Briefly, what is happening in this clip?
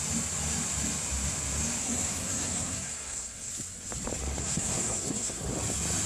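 A vehicle engine running under load as a broken-down UAZ Patriot is recovered from a river ford.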